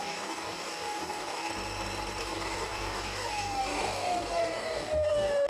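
Dekton DK-CS2400 cut-off saw's 2400 W brushed motor running free with a steady whine. About three and a half seconds in it begins coasting down with falling pitch, with a single click near the end.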